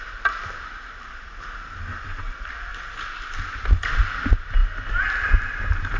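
Roller-hockey skating heard through a helmet-mounted camera: a steady hiss with rumbling thumps and buffeting from the skater's own movement, growing stronger from about three and a half seconds in, and a few sharp clacks.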